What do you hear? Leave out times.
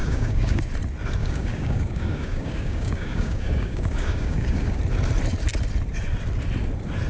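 Wind buffeting the microphone of a camera on a mountain bike riding fast down a sandy dirt road, a steady heavy rumble with the tyres on the dirt beneath it. A few faint knocks from the bike come through.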